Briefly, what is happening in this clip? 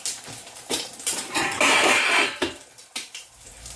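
Metal spatula scraping and clinking against a wok while an egg fries and sizzles in hot oil.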